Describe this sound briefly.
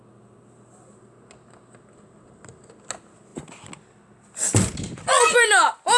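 Interior door with a brass knob being handled: a few faint knob clicks.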